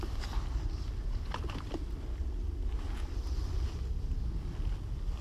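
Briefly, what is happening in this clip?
Wind buffeting the microphone: a steady low rumble, with scattered short rustles and light taps over it.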